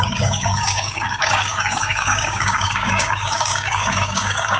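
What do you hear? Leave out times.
Coconut-milk stew with squash and crab simmering in a pan, a steady bubbling with many small pops.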